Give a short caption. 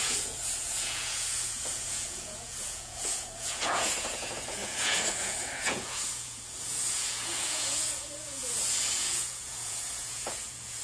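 Airbrush spraying black paint, a hiss that comes in short repeated pulses as the trigger is worked.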